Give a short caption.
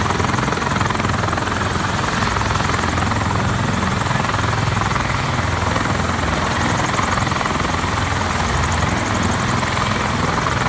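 A USMC CH-53E Super Stallion heavy-lift helicopter runs on the ground with its rotors turning, from its three turbine engines. It is loud and unchanging: a deep rotor beat under a broad rush of turbine noise.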